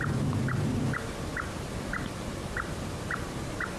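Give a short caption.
An animal's repeated call.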